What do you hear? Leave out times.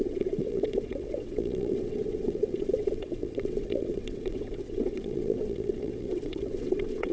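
Muffled underwater water noise picked up by a camera under the surface while snorkelling: a steady dull rush and bubbling, with scattered sharp clicks throughout.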